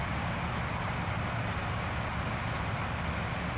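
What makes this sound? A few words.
fire engine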